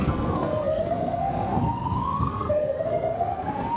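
A whooping siren that rises in pitch over about two seconds and starts over three times, above the steady rumble of a Sobema Superbob ride running at speed.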